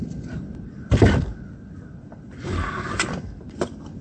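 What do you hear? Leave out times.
Cast-iron Zoeller M98 sump pumps being handled and set down on a wooden table: a series of knocks and thuds.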